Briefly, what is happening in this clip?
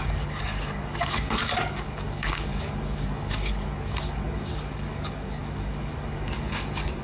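Cardboard phone-box packaging being handled.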